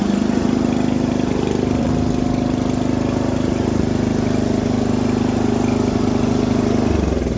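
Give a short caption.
Briggs & Stratton 1150 single-cylinder overhead-valve snowblower engine running steadily, back in running order on a replacement used cylinder head after a broken valve spring let a valve drop.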